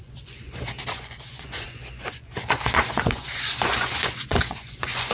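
Paperback picture book's cover being turned by hand: paper rustling with crisp crinkles and clicks, loudest from about two and a half to four and a half seconds in.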